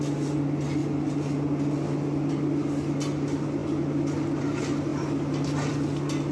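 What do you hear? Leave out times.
Steady low mechanical hum with a held tone, the running burners of the kitchen's bhatti furnaces, with faint scattered knocks over it.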